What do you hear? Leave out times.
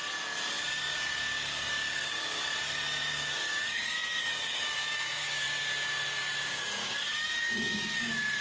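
DeWalt variable-speed rotary polisher with a wool pad, running steadily with a high whine while compounding oxidized boat gel coat. The whine dips briefly in pitch a few times.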